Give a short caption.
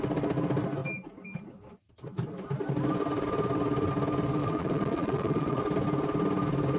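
CNY E900 computerized embroidery machine running steadily, its needle stitching a design in the hoop.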